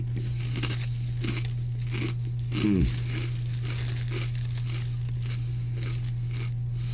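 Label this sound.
snack bag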